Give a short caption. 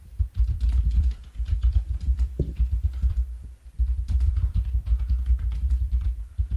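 Typing on a computer keyboard: quick runs of key clicks with soft low thuds, in bursts broken by short pauses.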